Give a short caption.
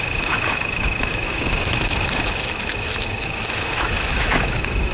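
Low wind rumble on the microphone with scattered small clicks and rustles.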